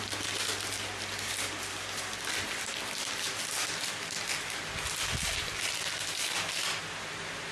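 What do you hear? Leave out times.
Thin plastic bags crinkling and rustling in irregular bursts as small steel lathe chuck jaws are unwrapped from them by hand.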